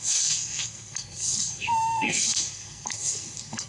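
Baby long-tailed macaque handling and chewing food among dry leaves: soft rustles and a few sharp clicks, with one short squeak about two seconds in that drops in pitch.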